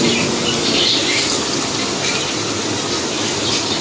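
Gulgule, fritters of thick jaggery and wheat-flour batter, sizzling steadily as they deep-fry in hot oil in a wok.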